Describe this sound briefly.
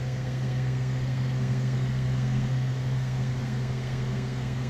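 Steady low electric-motor hum.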